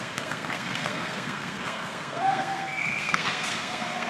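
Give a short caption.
Ice rink din during a hockey game: skates scraping, sticks and puck clacking, and sharp knocks of the puck and players against the boards, mixed with scattered shouts and voices from players and spectators.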